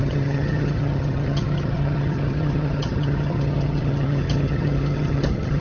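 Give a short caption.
Motorcycle engine idling steadily, a low even note with a few faint clicks over it.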